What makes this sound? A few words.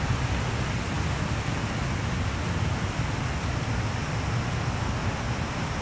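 ambience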